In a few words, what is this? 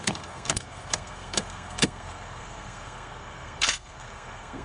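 pipe coupling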